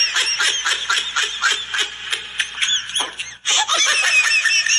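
High-pitched laughter: a quick, rapid run of giggles.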